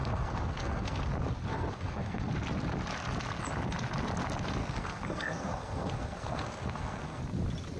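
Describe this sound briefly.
Wheeled dog cart rolling fast over a rough dirt forest trail behind a sled-dog team: a steady rumble with constant clattering and knocking from the rig.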